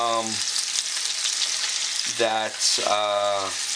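Meatballs sizzling in hot oil in a nonstick frying pan as they brown, with a spoon turning them over against the pan.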